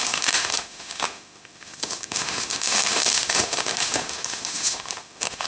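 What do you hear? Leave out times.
Plastic postal mailer being cut into and torn open by hand, the plastic crinkling and ripping in spells with short pauses.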